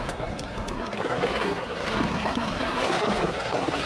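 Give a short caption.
Footsteps wading through ankle-deep water over rocky reef: water splashing and sloshing around the shoes, with scattered small clicks of soles on rock.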